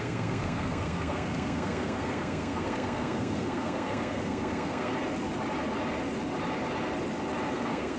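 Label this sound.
train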